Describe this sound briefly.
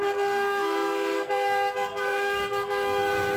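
Semi-truck air horns sounding a loud, steady chord of several notes, held almost without a break.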